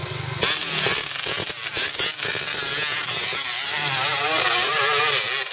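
Dirt bike engine running low and steady, then, after an abrupt change about half a second in, revving hard with its pitch rising and falling as a bike climbs a steep dirt slope.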